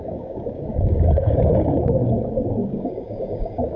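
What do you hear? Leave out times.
Scuba diver breathing through a regulator underwater.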